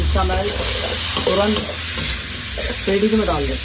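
Shredded cabbage and spices sizzling in a pan over a gas burner, while a metal spatula stirs and scrapes it with a few sharp clinks.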